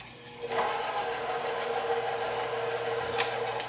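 Electric stand mixer switched on about a second in, its motor running with a steady whine, then switched off just before the end.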